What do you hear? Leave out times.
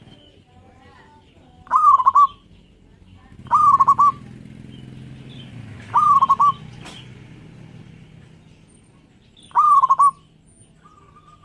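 Local-strain zebra dove (perkutut) cooing.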